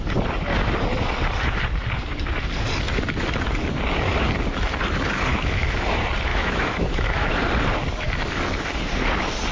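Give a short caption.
Wind rumbling on a GoPro Hero 10's microphone during a fast downhill ski run, mixed with the hiss and scrape of Atomic Redster Q6 skis carving on fresh snow, surging and easing over and over.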